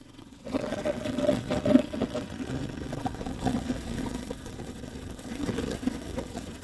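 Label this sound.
engine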